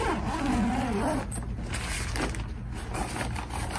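Zipper on the outside compartment of a Babolat Pure Drive tennis racket bag being pulled open, a continuous rasp of the nylon bag's zip.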